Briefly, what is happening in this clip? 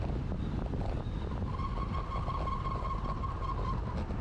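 Wind and road rumble on a bicycle-mounted GoPro microphone while riding, a steady low rush.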